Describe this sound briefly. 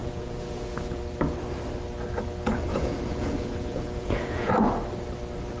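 Chisel paring wood to trim a hand-cut through dovetail joint for fit.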